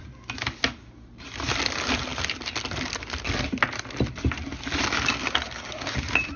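Crinkling and rustling handling noise, with scattered sharp clicks and crackles throughout.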